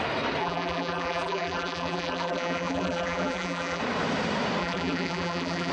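Boeing C-17 Globemaster III's four Pratt & Whitney F117 turbofan engines running as the transport passes low overhead: a steady, loud jet rush with a faint high whine.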